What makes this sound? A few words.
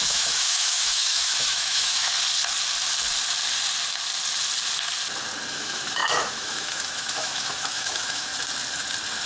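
frying pan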